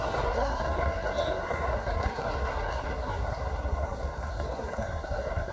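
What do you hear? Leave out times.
Wind buffeting the microphone over a steady even hiss.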